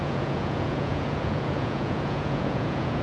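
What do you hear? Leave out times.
Steady city din heard from high above downtown: an unbroken wash of distant traffic noise with a constant low hum underneath.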